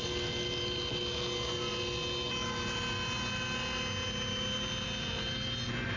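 Table saw running and ripping a sheet of 3/4-inch plywood: a steady whine with several fixed tones, holding level through the cut.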